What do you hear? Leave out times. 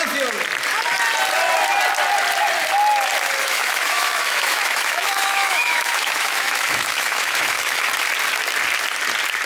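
Audience applauding, with voices calling out and cheering over the clapping.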